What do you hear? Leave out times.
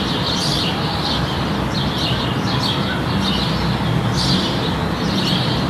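Small birds chirping and singing continuously, many short high calls in quick succession, over a low steady background hum.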